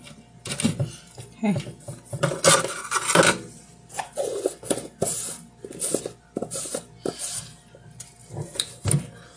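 A spoon scraping and clinking inside a jar of almond butter in short, irregular strokes, with one loud sharp clink about three and a half seconds in. A woman's brief murmurs are heard between the strokes.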